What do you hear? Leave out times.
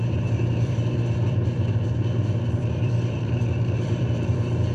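Towboat's inboard engine running at a steady speed under load, a constant low drone, with the rushing water of its wake.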